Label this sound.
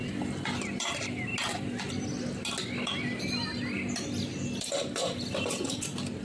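cooking pot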